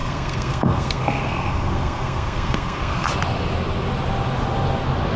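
Steady low background noise of an auto repair shop, with a few light clicks and one sharp knock a little over half a second in.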